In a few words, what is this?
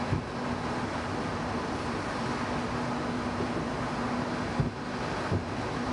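fireworks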